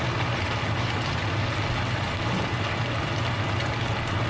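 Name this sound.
frying fish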